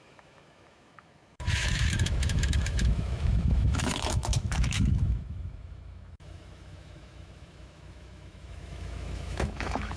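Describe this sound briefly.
Objects crushed under a slowly rolling car tyre. First a run of sharp plastic cracks and crunches as a pack of yogurt pots bursts; after a short pause comes the low rumble of the car rolling in, with a cluster of cracking as a plastic toy breaks; later a few single sharp snaps over the car's rumble.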